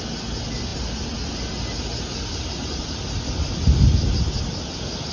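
Electric commuter train running out of the station and moving away, a steady low rumble of wheels and motors. A louder low buffeting comes about three and a half seconds in.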